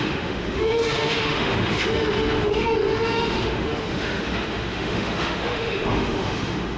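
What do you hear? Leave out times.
Ice hockey play close to the goal in an echoing rink: skates scraping the ice and sticks and puck clacking in a few sharp knocks, over a steady rumble, with a hum that comes and goes and players' voices.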